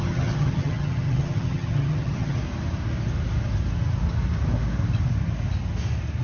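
Steady low background rumble.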